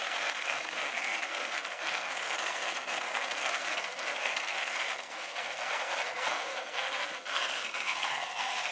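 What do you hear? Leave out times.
Small 3D-printed RC car with a brushless motor driving over rough tarmac.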